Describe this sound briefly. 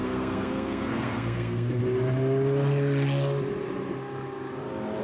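A procession of Ferrari sports cars driving past one after another, engine notes rising and falling as each car approaches and goes by.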